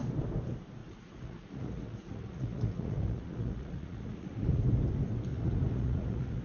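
Thunder rumbling low and rolling, swelling again about four and a half seconds in, with rain falling steadily underneath.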